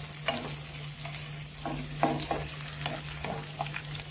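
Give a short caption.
Sliced onions, ginger and garlic sizzling in hot oil in a pan while a wooden spatula stirs them, with frequent light scrapes and taps against the pan.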